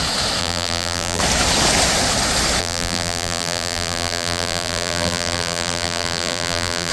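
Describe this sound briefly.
Hatchback car driving slowly through deep floodwater, water sloshing and spraying off its wheels and bow wave over the engine's running.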